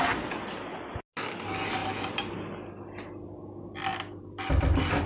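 Metal door lever handle and latch being worked by hand: sharp clicks and rattles, with louder clattering near the end.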